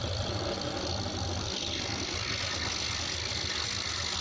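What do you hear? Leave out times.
DeWalt scroll saw running steadily, its blade stroking up and down as it cuts a curve in a thick board for a large script letter: a constant motor hum under a fast rattle.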